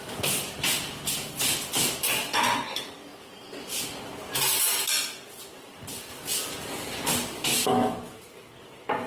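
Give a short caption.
Glasses, a glass bowl and spoons being set down on a stone tabletop.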